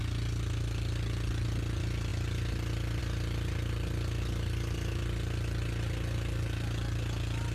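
A fishing boat's engine running steadily at one speed, a loud low drone that holds its pitch, with a rush of wind and water over it.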